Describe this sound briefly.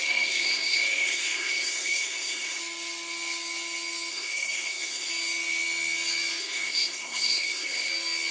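Hitachi combination woodworking machine's table saw running.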